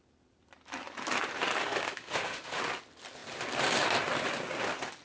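Plastic shopping bag rustling and crinkling as it is handled, starting about half a second in.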